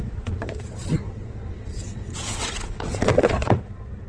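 Small packaged items being handled on a shelf: a rustle of packaging about two seconds in, then a few quick clicks and knocks, the loudest just before the end.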